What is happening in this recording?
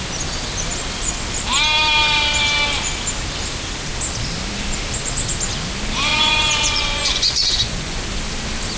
Farm in early afternoon (Sheeps, Dog, Birds...)
A farm in Portalegre, Portugal. You can hear sheeps, a dog in the distance, birds...
Recorded with a Zoom H1n.
field-recording, dog, soft, nature, cold, ambiance, bird, bleat, wind, bark, ambient, light, trees, sheeps, bleating, barking, leaves, forest, winter, birds, fie